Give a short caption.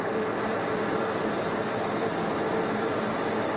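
Metal lathe turning aluminium stock, a steady running drone with the cutting tool working the spinning part.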